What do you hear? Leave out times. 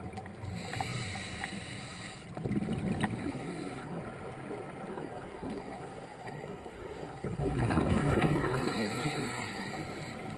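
Underwater sound of scuba breathing.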